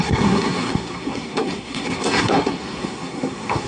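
A few faint clicks and knocks with light rustling, from hands working metal parts at the sieve area of a combine harvester. The sharpest click comes just after the start.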